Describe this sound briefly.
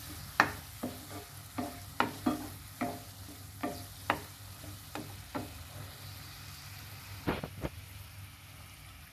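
Wooden spatula stirring a spice masala in a non-stick kadai, knocking and scraping against the pan at irregular intervals over a steady sizzle of frying onion and tomato in oil.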